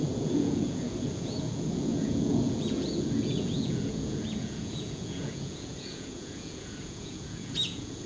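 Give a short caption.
Outdoor ambience: a low rumble that slowly fades, under a steady high-pitched whine.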